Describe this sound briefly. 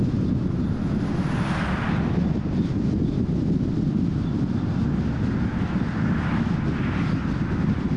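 Steady low rumble of road and wind noise from a car driving along.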